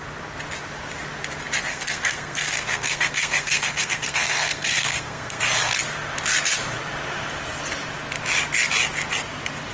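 A red pencil scratching in quick short strokes as it traces a knife template's outline onto a horn handle blank, with a pause about seven seconds in before a few more strokes. A steady low hum runs underneath.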